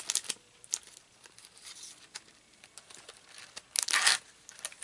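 A Pocky snack pack being opened: the cardboard box and the foil bag inside it crinkling and tearing. A quick run of crinkles comes at the start and a louder crinkle about four seconds in.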